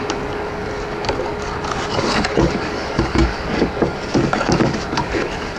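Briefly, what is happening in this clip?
Cardstock being handled as hands fold and fit the pieces of a paper box together: scattered light clicks, taps and crinkles.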